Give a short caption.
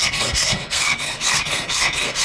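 A piece of soapstone being rubbed back and forth by hand over a coarse abrasive surface to shape and smooth it.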